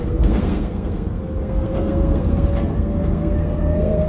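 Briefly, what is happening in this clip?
New Flyer DE60LF diesel-electric hybrid articulated bus, heard from inside the cabin, pulling away.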